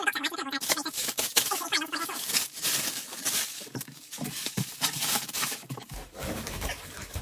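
Bubble wrap and plastic packaging crinkling and rustling as it is pulled off a guitar case and crumpled up, with handling knocks and a few low thumps near the end.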